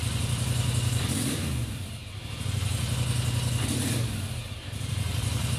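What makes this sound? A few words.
ATV engine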